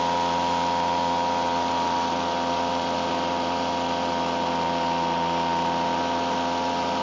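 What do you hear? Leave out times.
Ryobi CS26 string trimmer's small two-stroke engine running at high revs while the carburettor's high-speed mixture screw is turned left and right to find the best setting.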